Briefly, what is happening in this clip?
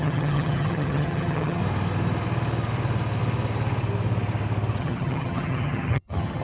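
A small vehicle engine running steadily at constant speed.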